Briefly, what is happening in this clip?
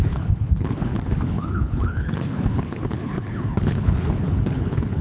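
Large aerial fireworks display: a continuous dense run of shell bursts, bangs and crackling merging into a steady rumble, with short high rising-and-falling tones now and then.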